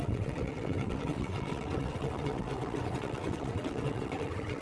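Outboard motor of a small fishing boat running steadily, a low rumble.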